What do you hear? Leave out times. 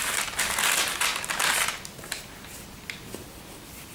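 Hands handling and shaping soft bread dough on parchment paper on a baking tray, the paper rustling and crinkling in short bursts.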